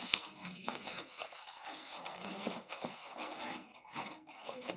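Folded paper units rustling and crinkling as one is slid into the pockets of another, in many small irregular crackles.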